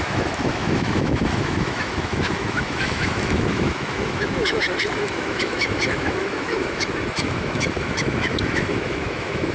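Gulls giving many short, sharp calls over a pond, mostly in the middle of the stretch, above a steady low rumble of wind on the microphone.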